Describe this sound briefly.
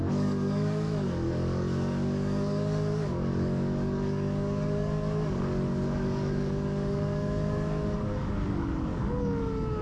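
Sixth-generation Chevrolet Camaro 1LE, tuned on E85, pulling hard at full throttle from a 50 mph roll, heard inside the cabin. The engine note climbs and drops back at each of several upshifts.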